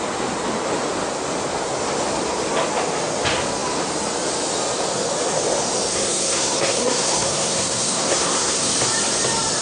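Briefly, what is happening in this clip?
Miniature Merchant Navy-class steam locomotive running through the station, its steam hiss getting louder as it draws near and passes, with a few sharp clicks from the wheels on the track.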